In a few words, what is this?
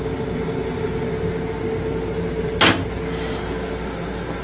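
toilet seat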